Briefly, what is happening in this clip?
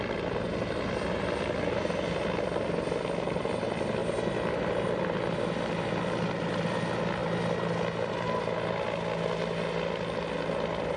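Bell 412 four-bladed, twin-engine utility helicopter in flight: rotor and turbine noise, loud and steady, with a held high whine.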